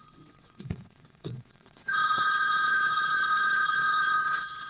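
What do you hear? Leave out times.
A phone ringing.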